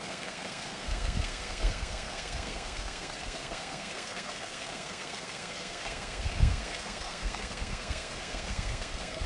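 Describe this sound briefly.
Mountain trout stream running over rocks, a steady rush of water. Several dull low thumps come and go over it.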